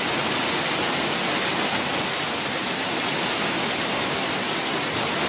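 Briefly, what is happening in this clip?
Heavy-rain runoff gushing up in a thick jet and pouring over a concrete ledge into a flooded channel.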